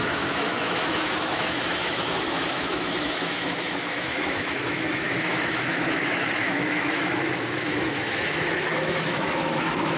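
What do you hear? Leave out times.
Vintage Märklin three-rail toy trains running on metal track: a steady mechanical running noise from their motors and wheels that swells and eases a little as they circle.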